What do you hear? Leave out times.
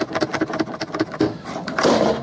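Quick-release squeeze clamp, reversed as a spreader, ratcheting in a rapid series of clicks as its trigger is pumped.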